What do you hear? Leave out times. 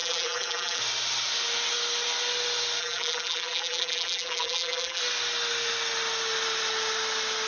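A few light knocks.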